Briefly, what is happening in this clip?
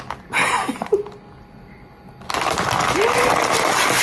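Plastic snack bag of popcorn mini cakes crinkling as it is handled in scattered bursts.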